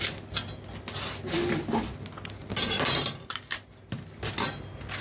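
A knife cutting into a raw green bell pepper held in the hand: a few crisp snaps and crunches, the loudest about three seconds in.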